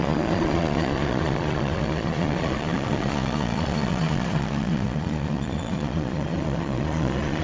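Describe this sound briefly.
Class 50 diesel locomotive 50008, its English Electric 16-cylinder engine under power, pulling a train away and past at close range.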